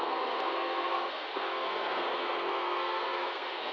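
Rally car engine held at high revs at full throttle, heard inside the cabin over road noise, with a brief dip about a second in; near the end the engine note drops away as the driver lifts off.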